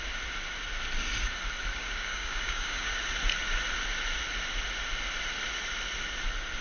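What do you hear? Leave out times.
Rushing river water over rocks, a steady hiss, with low rumbling wind on the microphone from riding.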